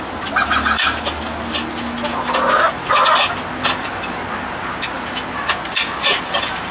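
Chickens clucking softly in short calls, with scattered sharp clicks, the loudest about half a second in and around five and a half seconds in.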